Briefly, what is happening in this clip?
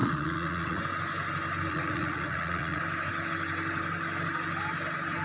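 Diesel engine of a wheeled Hitachi excavator running steadily at an even speed.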